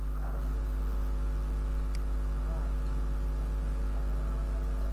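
Steady electrical mains hum with a hiss from the recording, and two short clicks about three seconds apart.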